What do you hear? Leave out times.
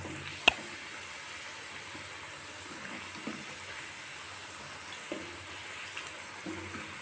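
Potato-onion pakoras deep-frying in mustard oil in an iron kadhai, a steady sizzle, while a wooden spatula turns them.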